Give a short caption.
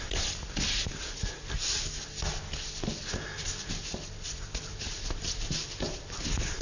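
Hands rolling and shaping rye bread dough on a floured countertop: soft, irregular pats, rubs and light taps of dough and palms against the counter.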